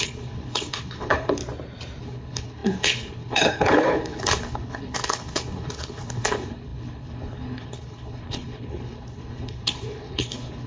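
Alaskan king crab shell being cut with kitchen shears and cracked open by hand: an irregular string of sharp snips, cracks and clicks, the loudest cluster about three and a half seconds in.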